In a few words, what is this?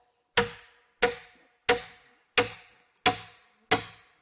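log striking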